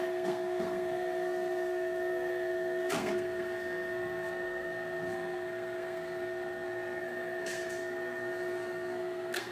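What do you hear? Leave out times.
A few knocks.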